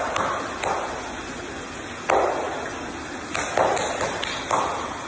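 Harbor seal splashing and slapping the water with its flipper in a shallow aquarium pool: five sharp slaps, each with a short splash, at uneven intervals over a steady hiss.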